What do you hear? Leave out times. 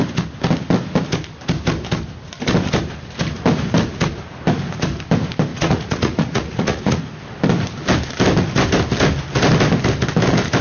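Fireworks aerial shells fired in rapid succession from mortar tubes at close range.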